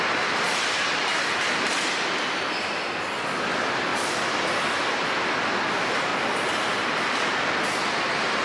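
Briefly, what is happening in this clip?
Steel-bar bending machine running.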